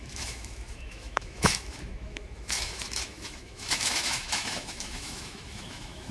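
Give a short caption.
Rustling and swishing of a saree's fabric as it is unfolded and spread out by hand, in irregular sweeps.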